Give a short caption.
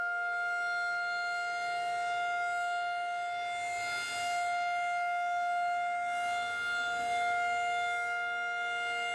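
Federal Signal 2001 rotating outdoor warning siren sounding a steady held tone with no rise or fall in pitch, its loudness swelling slightly as the rotating horn sweeps past. The siren is being tested.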